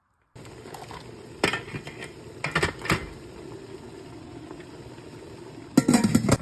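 Metal clanks of a stainless steel steamer pot and its lid as lobsters are handled in it, over a steady hiss. Clanks come about a second in and again around three seconds. A louder cluster of clanks comes near the end, then the hiss stops.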